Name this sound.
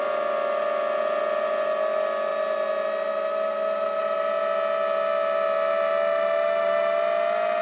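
drone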